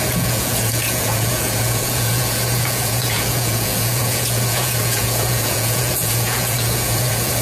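A steady low hum, with a few faint light clicks and soft wet scooping as a steel ladle tips boiled silkworm pupae into a paper cup.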